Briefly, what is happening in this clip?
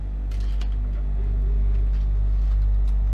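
Steady low electrical hum, with a few brief clicks and rustles of something being handled.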